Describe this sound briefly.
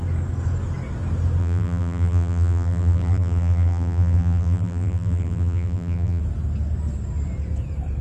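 Outdoor evening ambience: faint scattered bird chirps over a steady low rumble.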